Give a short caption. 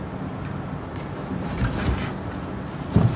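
Cardboard box flaps rustling and scraping as a wall-box EV charger is handled and lifted out of its shipping box.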